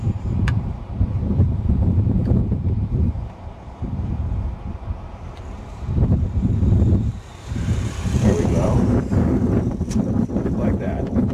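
Wind buffeting the microphone over the faint whine and whoosh of a 450-size electric RC helicopter's rotor coming down in autorotation with the motor cut, falling in pitch in the second half. Right at the end a rising whine begins as the motor spools back up.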